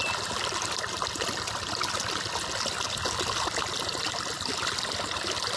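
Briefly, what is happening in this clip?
Irrigation water running and trickling steadily through a flooded maize field.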